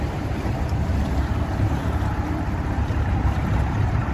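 Steady low rumble of a small fishing boat moving on a river, with wind on the microphone.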